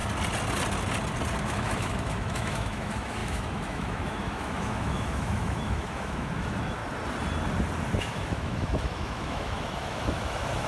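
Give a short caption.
City street traffic: cars and trucks running and passing, a steady rumble of engines and tyres.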